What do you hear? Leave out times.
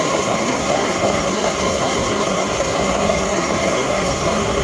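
Harrison Alpha 400 CNC lathe running steadily: a constant drone with several fixed whining tones from the spindle drive and motor, unchanging throughout.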